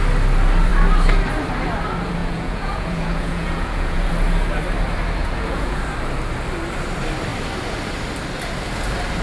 Taoyuan - Soundwalk
Street in the Station area, Sony PCM D50 + Soundman OKM II
Taoyuan County, Taiwan, August 2013